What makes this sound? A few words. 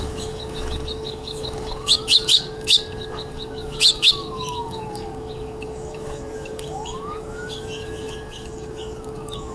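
songbirds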